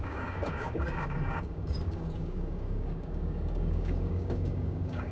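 Cabin noise aboard a highway coach moving slowly in city traffic: a steady low engine and road rumble with scattered small clicks and rattles.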